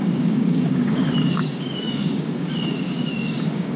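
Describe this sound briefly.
Birds chirping and whistling outdoors over a steady high hiss.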